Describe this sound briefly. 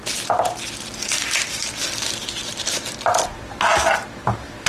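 Kitchen knife chopping onion and ginger on a wooden cutting board.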